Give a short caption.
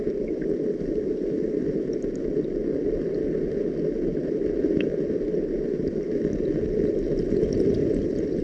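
Steady, muffled rush of water, with scattered small ticks of drops over it.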